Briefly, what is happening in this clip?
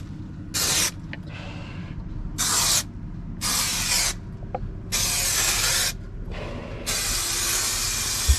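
Trade Tack spray adhesive hissing out in a long run of short bursts, around twenty of them.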